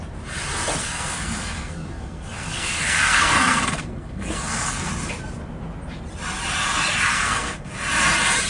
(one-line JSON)
{"title": "Estonia - Ship scratching against dock", "date": "2013-11-06 15:00:00", "description": "Ship scratching against the pier at Seaplane harbor on a quiet November day.", "latitude": "59.46", "longitude": "24.74", "altitude": "1", "timezone": "Europe/Tallinn"}